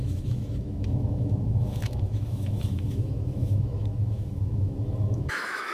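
A loud, steady low rumble with scattered clicks, which cuts off suddenly near the end. Then a softer hiss as iodized salt pours in a stream into a bucket of water.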